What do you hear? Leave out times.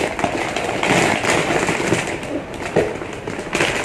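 Plastic packaging crinkling and rustling in uneven spells as a ring light wrapped in a clear plastic bag is handled and unwrapped.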